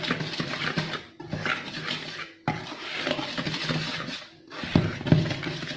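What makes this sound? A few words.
whisk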